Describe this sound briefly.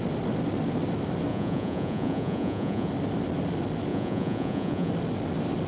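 Steady cabin noise inside a Boeing airliner on approach: engine drone and rushing airflow, with a few faint steady tones running through it.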